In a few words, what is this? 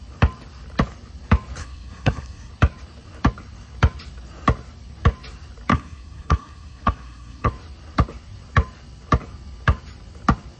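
basketball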